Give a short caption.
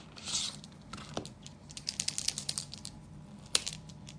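Plastic and cardboard packaging being opened by hand, with irregular crinkling and tearing and a few sharp clicks.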